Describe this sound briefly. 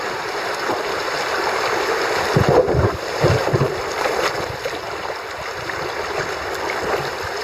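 River water rushing and splashing around a kayak's hull as it runs down a fast stretch of river.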